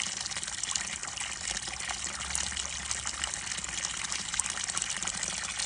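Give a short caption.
A thin stream of water pouring into a shallow pool.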